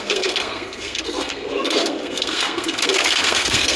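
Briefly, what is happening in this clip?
Domestic pigeons cooing in a wire cage, with repeated sharp flutters of wings and scuffling among the birds.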